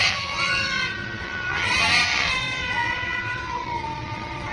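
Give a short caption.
Domestic cats in a fight standoff yowling at each other.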